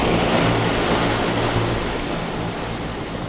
BoulogneSur Mer-Sea wall
Surf resonating in a pipe through the sea wall